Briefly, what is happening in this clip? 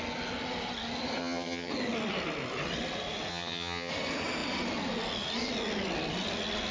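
Traxxas X-Maxx 8S electric RC monster truck driving hard: the brushless motor and drivetrain whine rising and falling in pitch over and over as the throttle is applied and let off.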